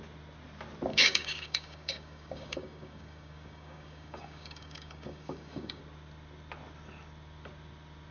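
Clicks and metallic clinks of a ratchet wrench turning the centre screw of a bearing puller on an electric motor shaft, with steel tools knocking together. The loudest cluster of clanks comes about a second in, then scattered lighter ticks.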